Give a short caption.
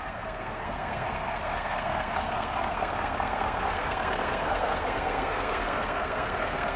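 Diesel engine of a Tata Novus 6x4 concrete mixer truck idling steadily.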